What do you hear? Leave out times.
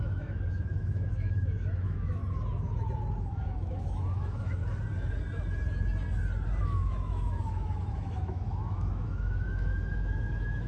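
Emergency vehicle siren in a slow wail: one tone sweeps up quickly, holds.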